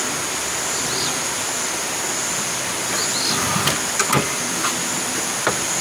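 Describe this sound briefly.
Steady high chirring of insects, broken by a few sharp clunks and clicks of car seat latches and seat backs as a Suzuki Hustler's seats are moved and folded.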